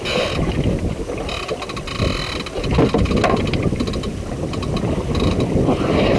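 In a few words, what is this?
wind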